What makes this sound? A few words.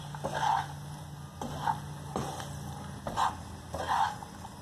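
stirring spatula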